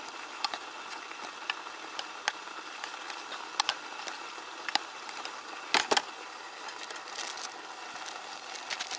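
Chopsticks clicking and scraping against a metal mess tin while noodles are eaten from it: scattered light clicks, a short rattling cluster about five and a half seconds in, and a fast run of ticks near the end.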